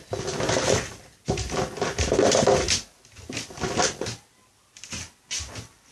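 Rustling and knocking of handling noise close to the microphone, in several bursts. The loudest burst comes about one to two and a half seconds in, followed by a few short knocks near the end.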